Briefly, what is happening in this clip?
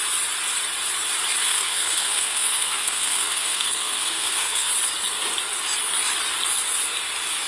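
Police body-camera audio: a loud, steady hiss with scratchy rustling and faint scattered clicks as the wearer moves.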